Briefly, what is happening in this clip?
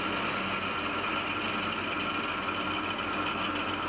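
Metal lathe running with a twist drill cutting into the centre of a spinning metal locomotive driving wheel: a steady machine hum with held whining tones.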